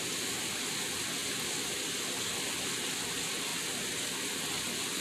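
Sliced Brussels sprouts sizzling in butter and oil in a hot enameled cast-iron skillet: a steady hiss.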